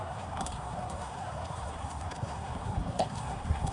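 Hoofbeats of a horse moving away across grass turf.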